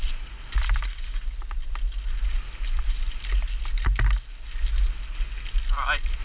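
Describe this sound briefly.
Mountain bike riding fast down a rough dirt trail: a constant heavy wind rumble on the microphone, with tyre noise and frequent rattling knocks as the bike goes over roots and bumps.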